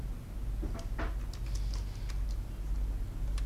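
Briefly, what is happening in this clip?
Irregular keystrokes on a computer keyboard, scattered single clicks over a steady low hum.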